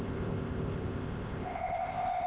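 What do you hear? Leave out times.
Steady hum of a stopped 6000-series subway car's onboard equipment.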